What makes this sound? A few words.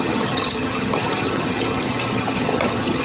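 monkey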